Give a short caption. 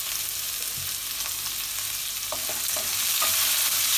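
Sliced onions frying in hot oil in an aluminium kadai, with a steady sizzle.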